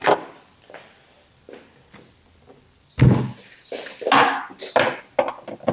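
Handling noise of a wireless microphone receiver being plugged into the input jack on the back of a Tribit portable speaker: a short click, a louder thump about two and a half seconds in, then a few lighter clicks and knocks.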